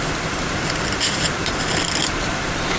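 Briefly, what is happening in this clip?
Knife blade shaving wood from a pencil by hand, in short scraping cuts. The cuts come in bunches.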